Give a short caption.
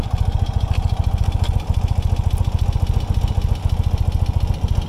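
1976 BMW R60/6's 600 cc air-cooled flat-twin engine idling steadily with its idle set low, giving an even train of exhaust pulses.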